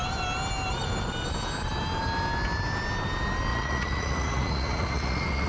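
Ducati V21L MotoE electric racing motorcycle accelerating at full throttle out of a corner onto a long straight. The high electric-drive whine climbs steadily in pitch as the speed builds, over a steady rush of wind noise on the onboard microphone.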